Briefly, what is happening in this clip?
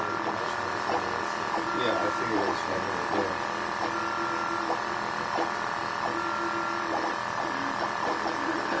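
Hyrel 3D printer running a print, its stepper motors whining and buzzing in steady tones as the print head moves in short strokes.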